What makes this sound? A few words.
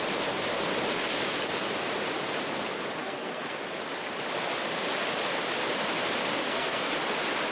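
sea waves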